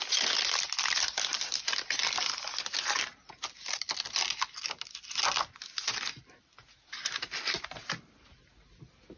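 Clear plastic stamp sheets being handled: a busy stretch of crinkling plastic for about four seconds, then shorter bursts, dying away about eight seconds in.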